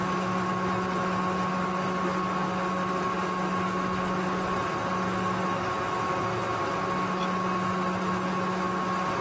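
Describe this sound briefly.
Air-cooled overclocking test-bench PC running as it reboots and boots: a steady electrical and fan hum with a constant high-pitched tone, and a lower hum that drops out briefly several times.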